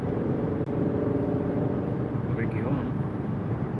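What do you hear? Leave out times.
Steady road and engine noise of a car at motorway speed, heard from inside the cabin.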